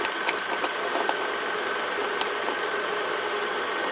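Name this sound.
film projector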